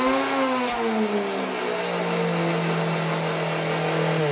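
Router motor in a router table running on a variable-speed control: its whine rises for about half a second as the speed dial is turned, eases back down and holds steady, then near the end it is switched off and begins to wind down.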